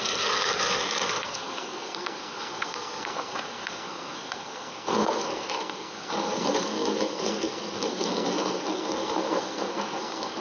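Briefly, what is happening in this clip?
Mostly near silence with faint hiss and scattered clicks, over which the O.S. GT15 two-stroke gasoline engine of a model airplane is faintly heard at low throttle as the plane lands and taxis.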